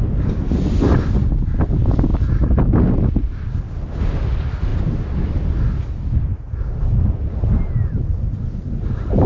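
Strong wind buffeting the microphone: a heavy low rumble that surges and eases in gusts.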